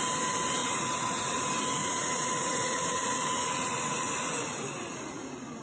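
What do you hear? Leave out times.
Shark UltraCyclone (CH951) cordless handheld vacuum running steadily with a high motor whine over a rush of air.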